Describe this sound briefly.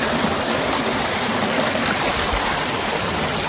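Steady rushing of a muddy stream of runoff water flowing through landslide debris.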